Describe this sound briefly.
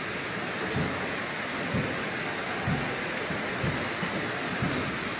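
Automatic trigger-spray capping machine running: a steady, dense mechanical hiss and rattle, peppered with many small irregular clicks as bottles and trigger heads move through it.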